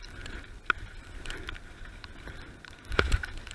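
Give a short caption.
Mountain bike descending a dirt forest trail at speed, heard from the bike: a steady rumble of tyres and wind on the microphone, with the bike rattling and several sharp knocks over bumps.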